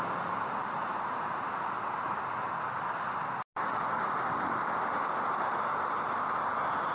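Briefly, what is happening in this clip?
Airliner engines passing by: a steady rush with a whine that slowly falls in pitch.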